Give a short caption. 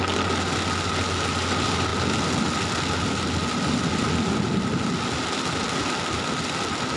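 Heavy rain on a moving car's roof and windscreen, heard from inside the cabin: a steady, dense hiss over the low hum of the engine and the tyres on the wet road.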